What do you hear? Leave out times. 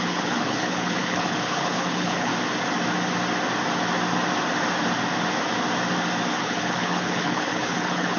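Diesel semi-truck engine idling steadily.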